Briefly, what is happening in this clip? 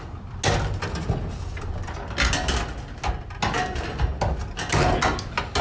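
Wire cutters snipping through the bundled insulated wires leading to a fluorescent lamp ballast: sharp clicks.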